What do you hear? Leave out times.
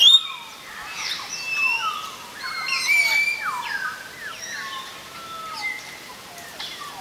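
A flock of African grey parrots calling together: a continuous chatter of short whistles and squawks, many of them gliding up or down in pitch, with now and then a louder call.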